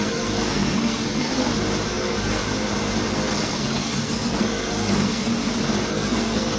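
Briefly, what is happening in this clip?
Stationary belt sander running steadily while an OSB panel is held against the moving belt: a constant motor hum under a continuous sanding hiss.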